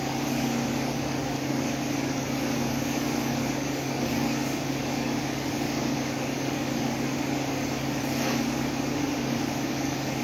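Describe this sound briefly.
Steady low machine hum, unchanging throughout, with an even hiss over it.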